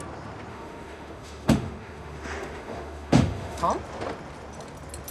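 Car door being shut: two sharp thumps about a second and a half apart, the second the louder, over a steady low hum of street traffic.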